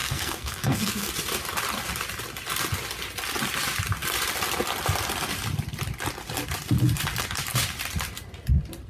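Small plastic bags of diamond-painting drills crinkling and rustling as they are handled, with a short lull near the end.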